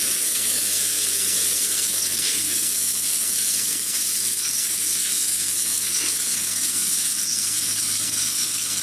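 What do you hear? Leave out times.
Tractor-mounted Graecus OBK flail mulcher shredding tall cane reeds: a steady, loud hiss of chopped stalks and debris with many small ticks, over the tractor engine running steadily under load.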